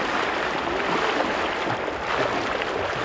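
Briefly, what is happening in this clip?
Steady rushing wash of moving water.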